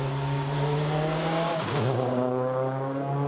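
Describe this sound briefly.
Rally car engines running at road pace through a road tunnel as the cars pass one after another, the sound echoing off the tunnel walls.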